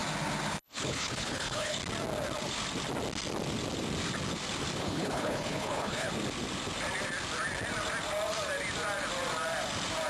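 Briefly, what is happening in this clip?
Heavy vehicle engines idling with a steady drone and indistinct voices.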